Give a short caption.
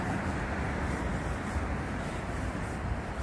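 City street traffic going by, a steady hum of passing vehicles.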